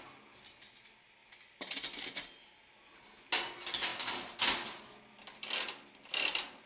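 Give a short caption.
Metal clinking and rattling from the chrome wire front guard of a DynaGlo kerosene heater as it is handled and seated on the heater body, in short bursts several times, mixed with small clicks from the control knob being pushed on and turned.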